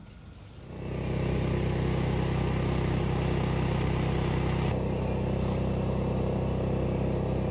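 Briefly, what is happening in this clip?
An engine running steadily at an even speed.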